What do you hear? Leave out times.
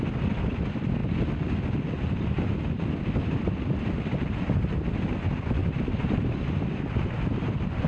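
Strong blizzard wind, gusting to around 90 km/h, buffeting the microphone in a loud, steady rumble.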